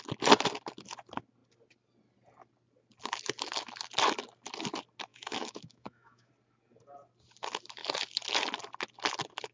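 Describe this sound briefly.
Foil wrappers of 2016 Bowman's Best baseball card packs being torn open and crinkled by hand.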